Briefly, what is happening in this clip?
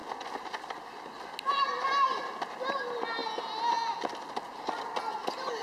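Children's voices calling and shouting during a game of football, with a few sharp knocks of the ball being kicked.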